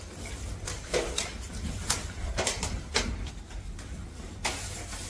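Footsteps and handling noise as a person walks holding the camera: scattered soft knocks and taps at uneven spacing over a low rumble, with one slightly louder knock near the end.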